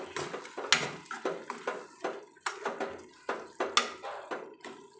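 Steel ladle stirring a thick tomato-onion masala in a metal kadhai, knocking and scraping against the pan in repeated irregular clinks, about two or three a second.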